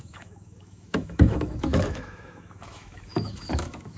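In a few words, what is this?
kayak paddle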